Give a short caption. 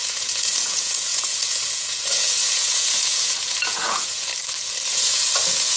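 Diced onions sizzling steadily in hot olive oil in a stainless steel pot, the sizzle starting suddenly as they hit the oil. A metal slotted turner scrapes and clicks against the pot as they are stirred.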